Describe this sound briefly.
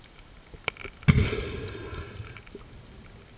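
Underwater sound: irregular bubbling and gurgling with scattered crackles and clicks, coming in uneven bursts.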